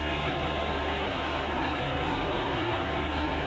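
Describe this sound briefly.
Motorboat engine running loud and steady at towing speed, its pitch drifting only slightly.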